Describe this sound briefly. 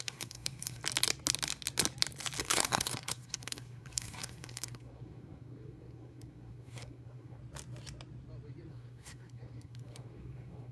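The foil wrapper of a Pokémon Base Set booster pack crinkling and tearing as it is pulled open by hand.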